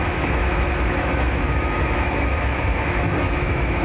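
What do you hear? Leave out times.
Steady running noise inside a 413 series electric train car, a heavy low rumble from wheels and track, as the train coasts through a dead section with its power cut.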